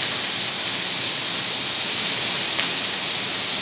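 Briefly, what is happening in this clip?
Barbecue chicken sizzling on a hot steel griddle plate over a gas burner: a steady, even hiss.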